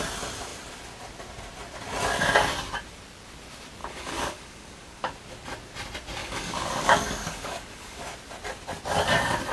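Pencil scratching and rubbing on a surfboard's surface in several short strokes, tracing around a Futures fin box to mark the slot for routing.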